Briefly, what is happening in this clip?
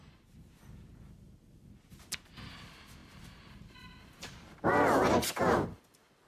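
A few sharp clicks.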